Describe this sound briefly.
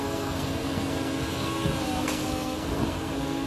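Doosan DX225LCA crawler excavator working: its diesel engine runs steadily under a whine whose pitch bends up and down as the boom and bucket move. Scattered sharp knocks come through as the bucket works through soil and brush.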